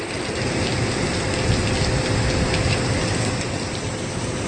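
Heavy monsoon rain pouring down steadily onto wet pavement: an even hiss with scattered ticks of single drops.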